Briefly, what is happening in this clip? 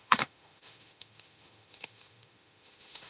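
Handling sounds: a run of sharp clicks, clatters and rattles from plastic food containers, dry kibble and ceramic bowls, with some crinkling of packaging.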